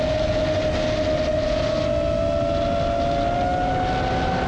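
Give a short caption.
Diatone Roma F4 LR FPV quadcopter's brushless motors and propellers whining steadily in flight, heard from on board, over a steady rush of air noise. Two close tones make up the whine.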